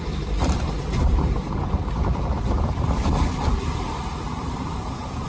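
A car driving on a wet, slushy street, heard from inside the cabin: a steady low rumble of tyre and engine noise. A short thump comes about a second in, and a brief swishing hiss about three seconds in.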